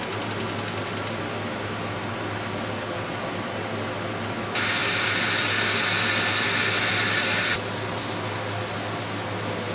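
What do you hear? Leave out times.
Pressure cooker on a gas stove.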